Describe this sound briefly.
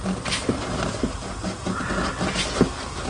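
Pen scribbling on paper, faint irregular scratching as the pen tip fills in hair strokes on a drawn pattern.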